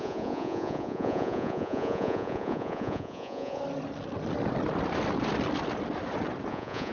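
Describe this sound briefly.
Procharger-supercharged Corvette V8 accelerating hard at full throttle. The pitch climbs and drops back at each gear change.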